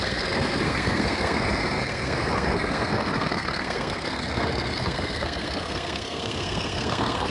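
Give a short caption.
Tractor engine running steadily.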